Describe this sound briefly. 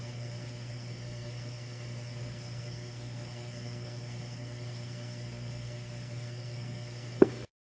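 Steady low electrical hum with faint hiss: the background noise of an indoor recording, with no distinct event.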